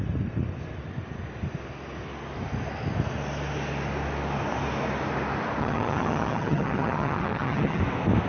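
A steady engine rumble builds up and holds, with wind gusting on the microphone.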